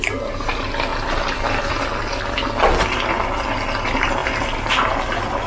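Browned meat cooking in a pot on a gas stove, sizzling and crackling steadily. There is a sharp metallic knock about two and a half seconds in, as the aluminium pot lid is handled.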